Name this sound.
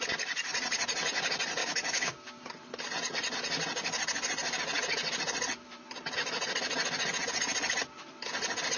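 file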